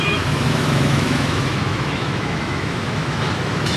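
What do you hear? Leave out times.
Steady street traffic noise with a continuous low rumble of passing vehicles.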